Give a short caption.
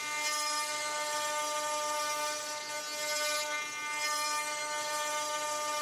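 CNC router spindle milling a wooden block, a steady whine of evenly spaced tones over a hiss of cutting, its level rising and dipping a little as the bit moves through the wood.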